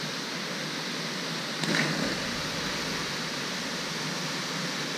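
Steady rush of a small waterfall pouring into a pool, with one brief splash about two seconds in as a person jumps into the water.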